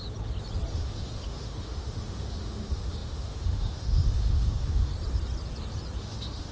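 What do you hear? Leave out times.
Small birds chirping continuously in a dense, irregular chatter, over a low, uneven rumble.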